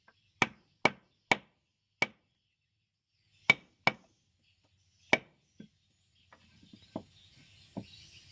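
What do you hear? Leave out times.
Sharp, irregular knocks of a wooden block hammered onto the spine of a kitchen knife, driving the blade through a frozen red arowana on a wooden plank. About twenty strikes come in short runs.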